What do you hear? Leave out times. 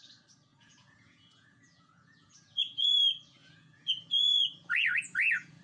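White-rumped shama singing in short phrases.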